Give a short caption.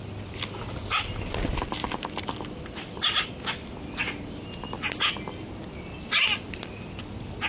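Common grackles at a plastic hanging seed feeder.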